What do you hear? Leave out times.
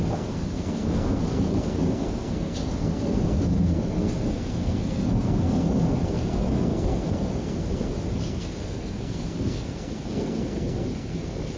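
Thunder rumbling and rolling over steady heavy rain.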